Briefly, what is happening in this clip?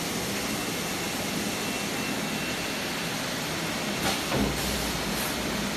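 Five-sided CNC drilling machine at work on a panel: a steady mechanical rush.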